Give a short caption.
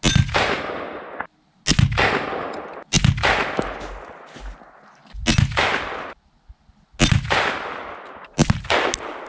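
Rifle shots heard from beside the target downrange.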